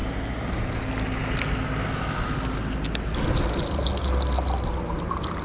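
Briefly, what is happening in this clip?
Water running from a tap into a container, over a steady low rumble.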